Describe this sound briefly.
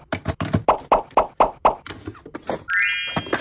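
Cosmetic jars, compacts and lipsticks being set down and slotted into an acrylic organizer: a long run of light plastic taps, clicks and knocks.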